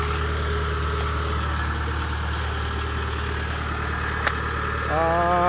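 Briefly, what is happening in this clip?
A heavy machine's diesel engine idling steadily.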